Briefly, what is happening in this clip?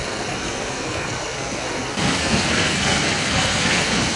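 Water blasting from a burst dam penstock pipe and spraying high into the air, a steady rushing roar.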